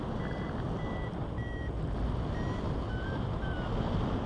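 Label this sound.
wind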